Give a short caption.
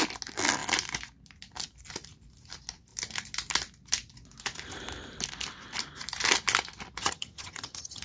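Foil wrapper of a Pokémon TCG Evolutions booster pack crinkling on and off as it is handled and pulled open by hand.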